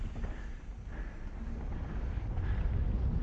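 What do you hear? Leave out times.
Heavy wind buffeting on a GoPro microphone on a mountain bike descending a rough enduro trail, with the bike clattering and knocking over rocks and roots.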